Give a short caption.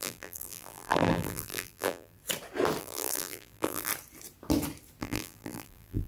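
Hands kneading, squeezing and stretching a large mass of mixed slime, giving a run of irregular wet squishing pops and crackles.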